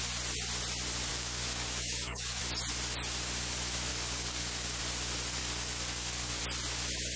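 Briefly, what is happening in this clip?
Steady static hiss with a low electrical hum underneath, unchanging throughout: noise in the recording itself, with no other sound standing out.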